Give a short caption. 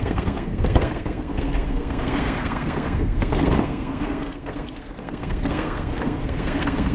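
Privateer 161 mountain bike descending a hardpacked dirt trail: knobbly tyres rolling over the dirt with a steady hum, knocks and rattles over bumps, and wind rumbling on the microphone.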